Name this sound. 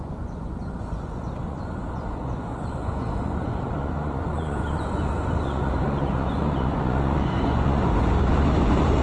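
diesel railcar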